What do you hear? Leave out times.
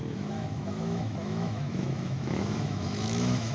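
ATV engine revving up and down as the four-wheeler pushes through deep muddy water, its pitch rising and falling unevenly under the load.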